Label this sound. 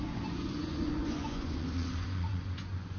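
crosswalk signal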